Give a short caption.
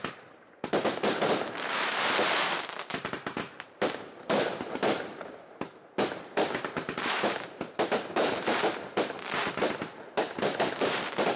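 Fireworks display.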